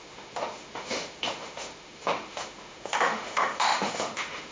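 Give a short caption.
Table tennis ball clicking off rubber paddles and bouncing on the table in quick rallies.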